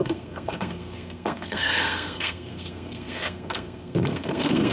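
An interior door being opened and pushed shut, with footsteps and scattered knocks. The loudest noise comes about four seconds in.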